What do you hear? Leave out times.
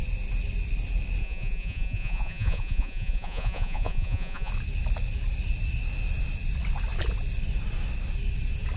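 Steady high-pitched chorus of crickets over a low rumble of handling noise.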